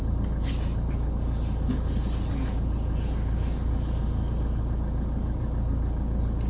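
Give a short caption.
Steady low rumble inside a car cabin, with a few faint clicks as the touchscreen DVD head unit is pressed.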